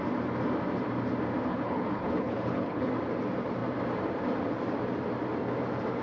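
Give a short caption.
Sidney 18-inch engine lathe running, a steady mechanical drone from its motor and geared headstock that holds even throughout.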